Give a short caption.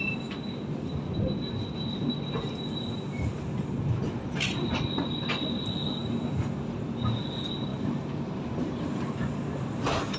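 Express passenger train running slowly into a station, its wheels rumbling on the track. A thin high squeal comes and goes, and sharp clacks sound over rail joints or points.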